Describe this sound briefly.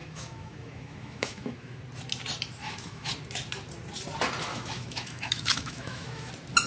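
A shih tzu making short vocal sounds, whines and yelps, among scattered sharp clicks and taps.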